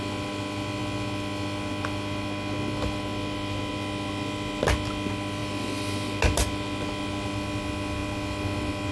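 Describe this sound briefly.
Steady electrical mains hum, with sharp clicks of buttons pressed on a Toshiba CD player's remote control.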